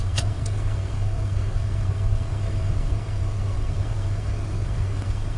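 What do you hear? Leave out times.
A steady low hum runs throughout.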